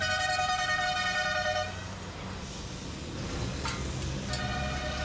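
A vehicle horn sounding long, steady blasts over a constant low rumble. One blast runs for about two seconds at the start and stops, and another begins near the end.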